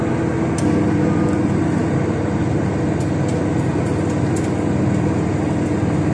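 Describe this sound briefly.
Steady whirring hum of a household appliance, with a few faint light clicks.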